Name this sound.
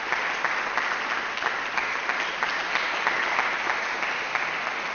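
applause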